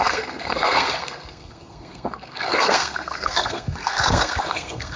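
Water sloshing and splashing in a few irregular swells close by, with some wind on the microphone.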